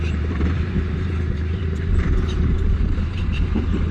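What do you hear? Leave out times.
Loaded dump truck's diesel engine running with a steady low rumble as the truck moves slowly.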